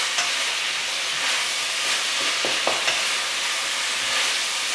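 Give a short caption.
Minced beef and vegetables sizzling in a wok as they are stir-fried with a wooden spatula, with occasional light knocks of the spatula against the pan.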